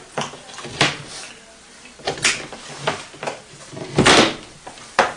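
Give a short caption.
A run of sharp clicks and small knocks from things being handled on a wooden tabletop.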